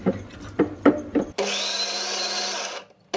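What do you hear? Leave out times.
Electric mixer grinder with a stainless steel jar grinding wet masala paste. A few knocks as the jar and lid are handled.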